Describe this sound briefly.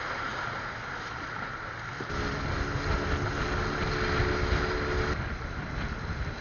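Boat motor running steadily with the rush of wind and water across the camera's microphone.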